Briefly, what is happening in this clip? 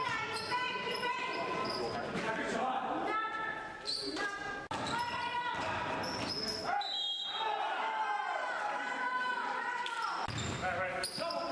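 Basketball bouncing on a hardwood gym floor during play, with indistinct players' voices in a large, echoing hall.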